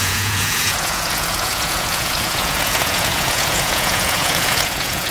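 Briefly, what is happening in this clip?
Chicken thighs sizzling in hot oil in a frying pan, a steady hiss with occasional utensil scrapes.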